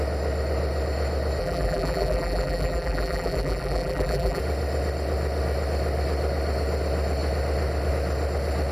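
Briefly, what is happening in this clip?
Diesel locomotive engine idling steadily, with three short hisses of released compressed air.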